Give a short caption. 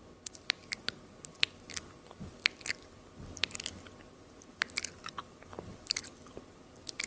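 A woman's close-miked ASMR mouth sounds, with no talking.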